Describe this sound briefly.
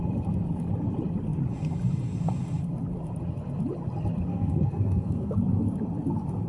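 Underwater scuba breathing through a regulator.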